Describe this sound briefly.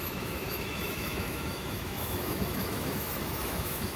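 Vande Bharat Express electric multiple-unit train passing close by: a steady rumble of wheels on rail with rapid clicks over the rail joints.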